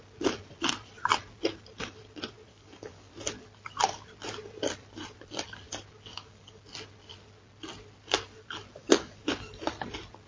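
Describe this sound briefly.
Close-miked biting, crunching and chewing of a crisp chocolate-coated dessert.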